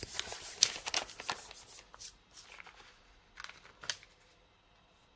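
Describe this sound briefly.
Sheets of origami paper rustling and crackling as hands turn them over, smooth them flat and crease a fold.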